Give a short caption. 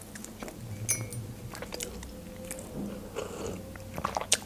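A person biting into and chewing a soft bread bun close to the microphone: scattered small wet smacks and clicks of the mouth.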